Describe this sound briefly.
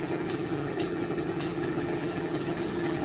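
Small gasoline engines running steadily: a two-stroke snowmobile engine idling with a small single-cylinder mini bike engine running close by, both freshly pull-started.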